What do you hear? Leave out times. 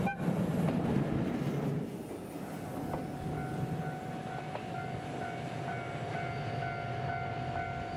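JR Freight EF210 electric locomotive hauling a container train past on a curve, with a continuous wheel and rail rumble and clickety-clack.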